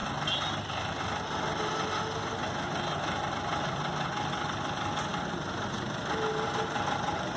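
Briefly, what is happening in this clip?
Vintage road roller's engine idling steadily.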